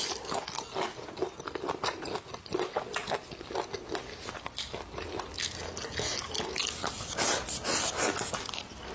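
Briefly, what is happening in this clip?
Close-miked eating: continual biting, crunching and wet chewing of spicy braised food (duck feet, pork and green peppers), full of short sharp clicks.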